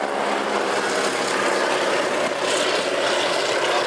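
Radial engines of two Boeing Stearman biplanes droning as the pair flies past. The even engine tone fades about a second in into a steadier, rougher noise.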